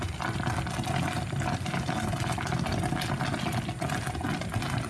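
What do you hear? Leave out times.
Strawberry jam boiling in a stainless steel saucepan on a gas hob while a spatula stirs it: a steady low rumble under a constant fine crackle of bubbles.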